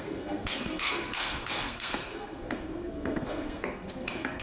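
Hammer blows on metal, a run of sharp strikes about three a second, each with a short high metallic ring.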